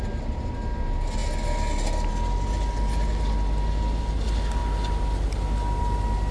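Heavy diesel machinery running steadily with a deep, even rumble and a thin steady whine above it, growing a little louder about one and a half seconds in.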